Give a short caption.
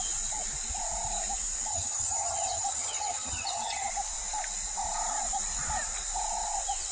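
Wild birds calling.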